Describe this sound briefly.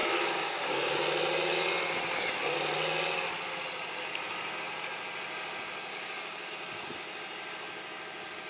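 2005 John Deere 8320 tractor's six-cylinder diesel engine running as the tractor drives off.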